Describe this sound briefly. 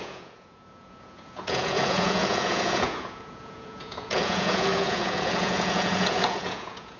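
Brother industrial sewing machine stitching in three runs.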